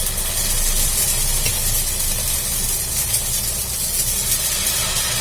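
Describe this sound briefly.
Small rounds of uttapam batter sizzling steadily in an oiled frying pan as more batter is ladled on.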